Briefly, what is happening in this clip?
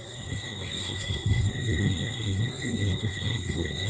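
Night insects chirping in a steady, continuous high trill.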